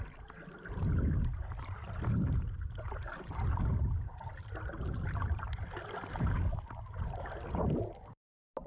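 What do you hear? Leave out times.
Muffled underwater sound picked up by a submerged camera in its waterproof housing.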